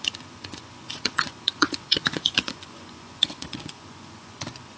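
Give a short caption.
Typing on a computer keyboard: short, sharp key clicks in irregular runs, with brief pauses between words.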